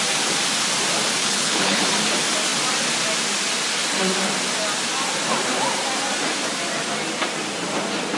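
A loud, steady rushing hiss with faint voices under it.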